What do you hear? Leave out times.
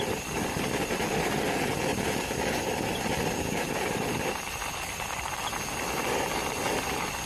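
Portable butane canister stove burner running steadily under a pot of noodle soup at a rolling boil, the flame noise mixed with bubbling.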